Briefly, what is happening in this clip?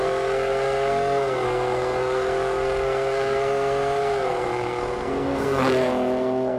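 A 2017 Ford F-150 Raptor's 3.5-litre twin-turbo EcoBoost V6 running through a Borla ATAK exhaust, holding a steady, loud note as the truck drives toward the microphone.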